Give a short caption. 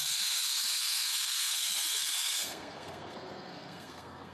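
Steam pressure-release valve on a homemade steam-boiler smoker venting.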